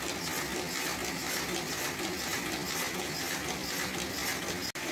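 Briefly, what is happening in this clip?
Buckle-plate paper folding machine running at speed, feeding and folding sheets with a fast, even mechanical clatter.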